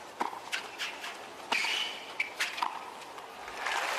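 A tennis rally on a hard court: sharp strikes of racket on ball a second or so apart, with brief shoe squeaks between them. Near the end the crowd breaks into applause as the point ends.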